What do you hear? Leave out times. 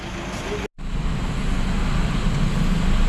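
Vehicle engine and road noise heard from inside the cabin.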